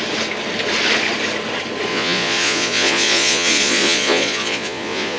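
Small baitcasting reel being cranked steadily under the load of a hooked fish, its gears whirring and clicking; a quick run of fine clicks comes about four seconds in.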